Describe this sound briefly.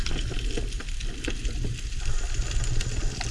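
Underwater ambience heard through a submerged microphone.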